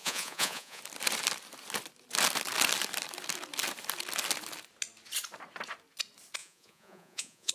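A crisp packet crinkling and rustling as a hand rummages inside it, loudest about two and a half seconds in, then a scattering of short, sharp crackles.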